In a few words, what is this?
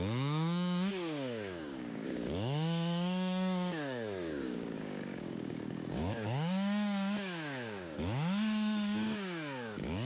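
chainsaw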